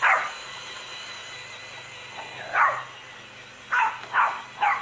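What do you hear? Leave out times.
A small dog barking in short, sharp barks, about nine in all: one, a pair, one, one, a quick run of three.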